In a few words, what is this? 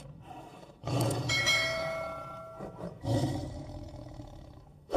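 lion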